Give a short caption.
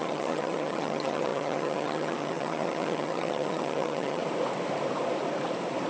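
River water pouring over a small stepped weir into a churning pool: a steady rushing and splashing of falling water.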